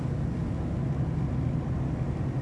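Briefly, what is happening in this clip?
A fast passenger catamaran ferry's engines drone steadily, a deep rumble with a faint steady hum above it, heard from the open deck.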